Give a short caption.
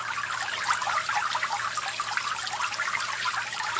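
Small cement tabletop fountain running: water trickling and splashing steadily from two spouts into the basin below.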